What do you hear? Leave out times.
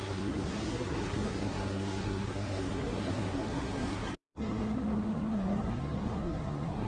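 Engines of a Hydra-Sports 28 Vector Express boat running under way at a steady cruise: a loud, even drone with a few fixed low tones.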